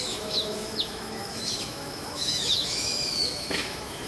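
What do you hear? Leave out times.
Small birds chirping over and over in short, high, arched notes, with a faint murmur lower down.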